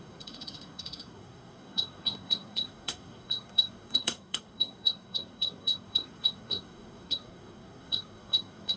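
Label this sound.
power supply beeper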